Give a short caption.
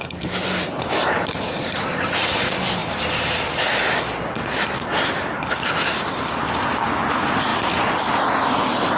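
Handling noise from a phone carried while walking: irregular knocks and rustles against clothing.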